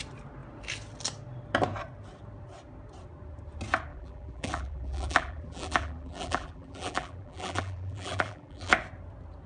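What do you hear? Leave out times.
Kitchen knife chopping onions on a plastic cutting board.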